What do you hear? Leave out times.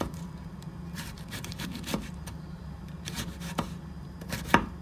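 Chef's knife slicing a red cabbage into thin shreds on a wooden cutting board: a quick run of light cuts and taps of the blade on the board, with a few louder knocks.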